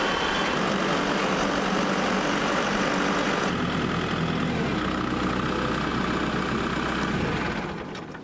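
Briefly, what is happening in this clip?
Compact tractor engine running steadily while the tractor drives along, towing a log splitter.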